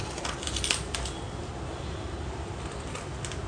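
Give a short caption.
Kitchen knife cutting through the flesh of a peeled pear held in the hand: faint crisp cutting sounds.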